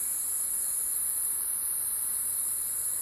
Shilin District, Taipei - The sound of water
in the Park, The sound of water, Sony PCM D50+ Soundman OKM II
台北市 (Taipei City), 中華民國, 23 June, ~07:00